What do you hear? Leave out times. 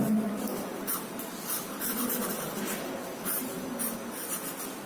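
Coloured pencil sketching on drawing paper: a light scratching in short, irregular strokes as the figure's lines are drawn.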